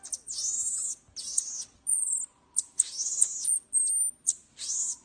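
Baby marmosets calling: a series of shrill, high-pitched chirps and longer squeaky calls, several in quick succession.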